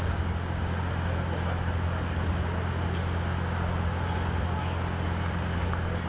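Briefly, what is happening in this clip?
Steady low hum of an idling engine over a constant street-noise hiss.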